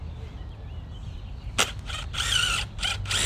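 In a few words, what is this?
cordless drill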